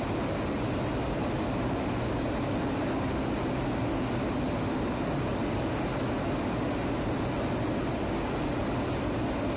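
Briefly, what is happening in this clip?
Steady in-flight drone of aircraft engines and slipstream, heard from inside a KC-135 Stratotanker, with a faint low hum running under it.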